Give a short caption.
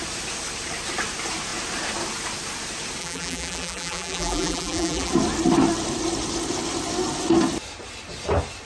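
Grated carrot frying in hot oil in an aluminium pot, sizzling steadily while a wooden spatula stirs it and knocks against the pot a few times.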